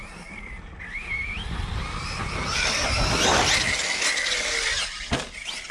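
Brushless electric motor of a 6S 1/10 RC monster truck whining, its pitch wavering up and down with the throttle. A loud rushing noise swells in the middle, and a sharp knock comes about five seconds in.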